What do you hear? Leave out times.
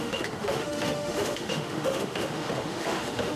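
Stainless steel tube-processing machinery running.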